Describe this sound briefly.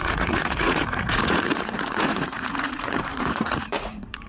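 Plastic snack bags crinkling as they are handled.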